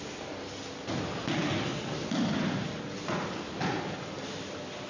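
Aikido practitioners landing breakfalls on tatami mats: about five heavy thuds and slaps a second or less apart, each dying away quickly.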